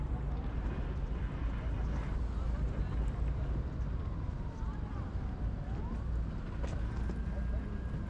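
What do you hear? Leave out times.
Wind rumbling on the microphone over a steady low engine drone from a motorboat on the water.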